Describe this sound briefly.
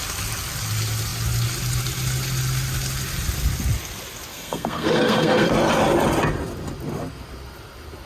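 Cast iron cookware handled on the brick floor of a wood-fired oven, with scraping and a sharp knock.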